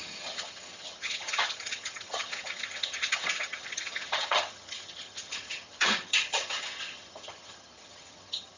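A small crumpled green object crinkled and crushed in the hand, giving a run of irregular crackles with one sharper, louder crackle about six seconds in.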